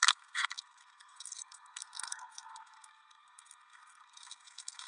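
Handling noise from an opened Technics SU-8055 amplifier chassis being turned over on a bench: a string of light clicks, taps and rustles, thickest in the first three seconds and again near the end.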